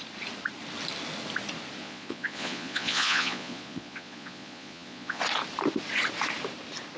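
Close rustling and crunching handling noise as a fishing rod and reel are lowered and handled after a cast, with faint short high chirps about once a second.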